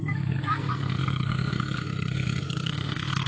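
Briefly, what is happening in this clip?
A steady low engine drone runs throughout.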